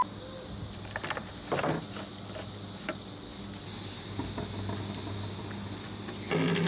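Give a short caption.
Coolant-and-water flush draining from the cooling system of a 2002 Saturn SL2 into a plastic jug, the third drain of a coolant flush.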